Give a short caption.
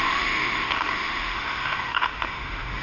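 Motocross bike engine heard on board while racing over a dirt track, rising and falling with the throttle, with wind on the microphone and scattered sharp knocks from bumps and flying dirt.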